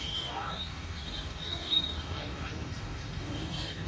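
Steady low rumble with faint, indistinct voices in the background.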